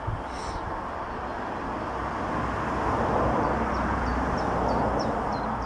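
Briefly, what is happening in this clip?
A road vehicle passing.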